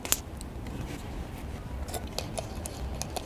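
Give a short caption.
Small metallic clicks and taps of hose fittings being handled and pushed onto a control cable's end.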